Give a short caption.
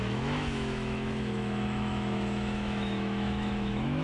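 Formula Offroad hill-climb buggy's engine revving hard under full throttle as it climbs a sand slope.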